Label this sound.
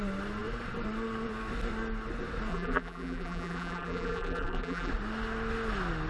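jet ski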